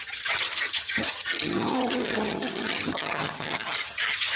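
A dog fighting a wild cat: rough growling for about a second and a half in the middle, amid scuffling knocks.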